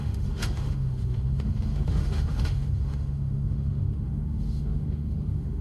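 Car engine pulling up a steep snowy hill, heard from inside the cabin as a steady low drone. A few short knocks and scrapes come in the first three seconds.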